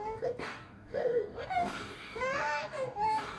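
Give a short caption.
Baby laughing hard in high-pitched squeals, with breathy, gasping in-breaths between them.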